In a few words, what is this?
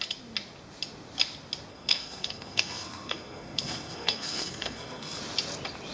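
winch ratchet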